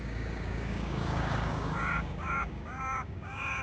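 Four short, harsh animal calls about half a second apart in the second half, over a low, steady background rumble.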